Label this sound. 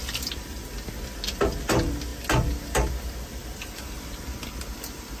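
frying pan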